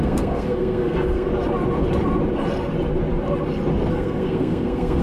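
Cabin running noise of a JR Hokkaido 789 series 1000 subseries electric train: a steady rumble of wheels on rail, with a constant hum from the traction equipment.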